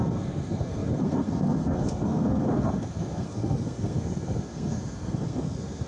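Wind buffeting the microphone: a loud, low rumbling noise that swells and dips in gusts.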